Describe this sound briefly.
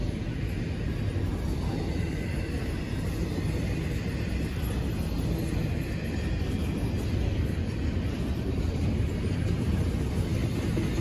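Double-stack intermodal container train rolling past: steel wheels of the loaded well cars running on the rails in a steady rumble, with a faint high squeal coming and going.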